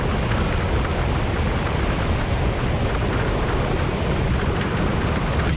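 Loud, steady rushing of wind buffeting the microphone, heaviest in the low rumble.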